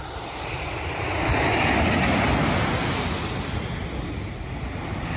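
Pacific Ocean surf breaking on a sandy beach: a wave crashes and washes in, swelling to its loudest about two seconds in and then easing.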